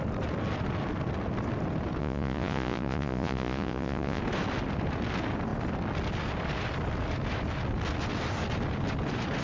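Steady wind noise on the microphone of a Royal Enfield Hunter 350 motorcycle riding at road speed, with the bike's engine and road noise underneath.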